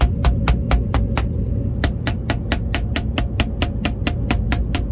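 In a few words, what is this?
mallet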